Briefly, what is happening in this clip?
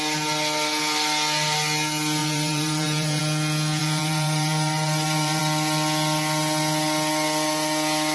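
3018 desktop CNC router cutting a groove into a board.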